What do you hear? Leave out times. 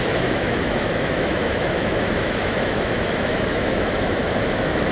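Large river waterfall and rapids rushing steadily, a loud, even wash of water.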